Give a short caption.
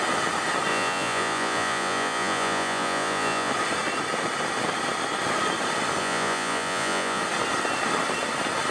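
Steady jet aircraft noise in flight: an even rushing hiss with faint steady whining tones.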